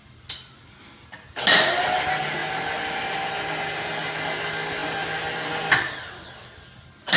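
Electric table power feed on a Webb knee mill driving the table: a click, then the motor whirs up and runs steadily for about four seconds, stops with a click, and about a second and a half later starts again, running the table back the other way. The power feed is a freshly replaced unit that the owner says is working well.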